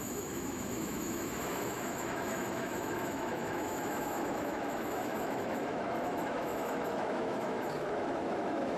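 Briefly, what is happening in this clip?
Athens Metro Line 1 electric train pulling into the platform and slowing to a stop, with a loud, steady rumble of wheels and running gear.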